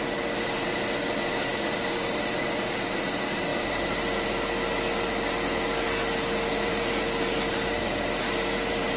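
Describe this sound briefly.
Small bench grinder fitted with a buffing wheel, running steadily while an aluminium motorcycle part is pressed against the spinning wheel to polish it. The owner finds the grinder underpowered for this buffing work.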